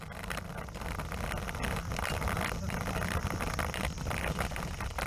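Road bicycle ridden over paving, heard from a camera mounted on the bike: a steady rumble from the tyres and frame with wind on the microphone, and a few sharp clicks and rattles. It starts suddenly just after the beginning.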